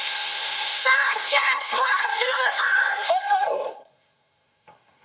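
Dyson Airwrap curling barrel blowing cool air to set a curl: a steady rush of air with a faint high whine, cutting off suddenly about three and a half seconds in.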